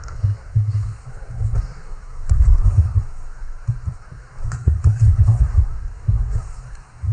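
Typing on a computer keyboard in short irregular bursts of keystrokes, heard mostly as deep thuds with faint clicks, loudest a little past two seconds in.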